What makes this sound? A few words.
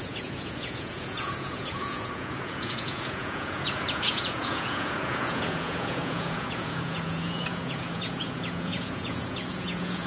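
insects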